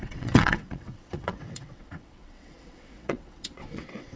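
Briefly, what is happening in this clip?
Scattered clicks and knocks of a screwdriver against the plastic centre console trim as its T20 Torx bolts are undone.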